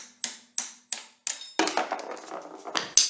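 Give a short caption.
Hammer tapping a cotter pin through the axle nut on a Dana 30 front-axle hub.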